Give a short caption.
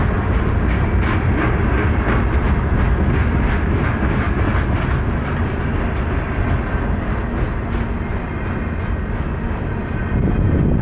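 A CSX freight train's cars rolling past in a steady rumble, with a run of sharp clicks from the steel wheels over the rail joints.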